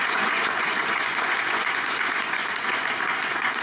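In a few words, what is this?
audience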